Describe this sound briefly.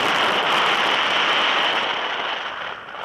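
Wind rushing over the camera microphone of a paraglider in flight: a few short gusts.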